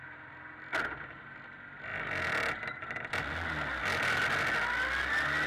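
Formula 2000 race car engine heard onboard, accelerating with its pitch rising and climbing again after shifts from about one and a half seconds in, after a brief loud burst about half a second in.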